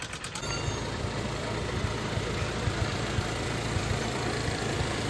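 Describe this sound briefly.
Honda CB Trigger's 150 cc single-cylinder engine idling with an irregular knocking clatter, a very dangerous sound that comes from oil starvation: a jammed rocker and a seized piston.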